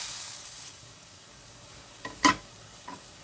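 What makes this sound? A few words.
frying oil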